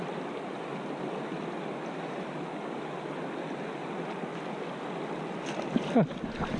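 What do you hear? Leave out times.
Gallatin River riffle rushing steadily over rocks.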